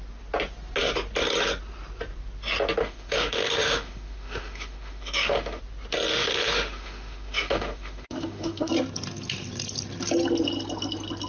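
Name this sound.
pet bowl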